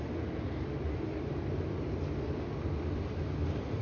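Steady low rumble and hum of an underground train station's background noise, with no clear separate events.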